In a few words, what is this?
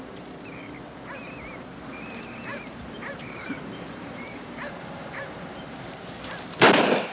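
baseball bat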